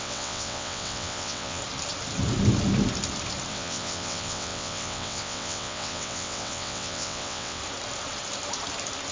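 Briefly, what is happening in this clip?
Steady rain with thunder.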